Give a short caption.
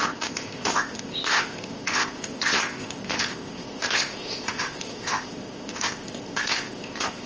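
Brass crank-handle pepper mill grinding peppercorns: a run of dry crunching clicks as the crank turns.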